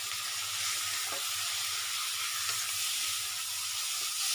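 Pork cubes sizzling as they fry in an aluminium wok, a steady hiss, with a spatula stirring them and a few light clicks of it against the pan.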